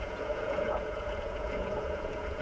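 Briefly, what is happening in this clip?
Underwater ambience in a swimming pool, heard through a submerged camera: a steady muffled hum and rumble of water, with a few sharp clicks and knocks scattered through it.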